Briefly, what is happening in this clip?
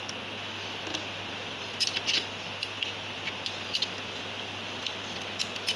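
Screwdriver working the terminal screws on a circuit breaker's auxiliary switch block: irregular small metallic clicks and ticks, some in quick clusters, over a steady low hum.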